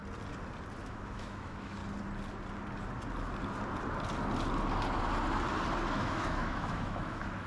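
A car passes by on the street: its engine and tyre noise grows louder, peaks about four and a half seconds in, then fades away.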